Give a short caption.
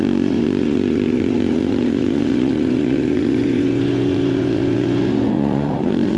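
Kawasaki KLX140G dirt bike, its single-cylinder four-stroke engine bored out to 170 and fed by a VM26 carburetor, being ridden.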